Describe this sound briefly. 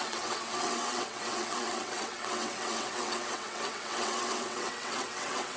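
Blendtec Total Blender running steadily, pureeing broccoli, water and cheddar into a smooth soup.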